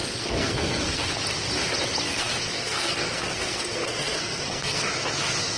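Footsteps walking across grass, with a low thump a little under half a second in, over a steady high chirring of crickets.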